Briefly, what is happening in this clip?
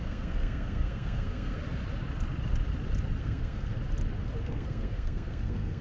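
Low rumble of wind on the microphone and bicycle tyres rolling on asphalt during a ride.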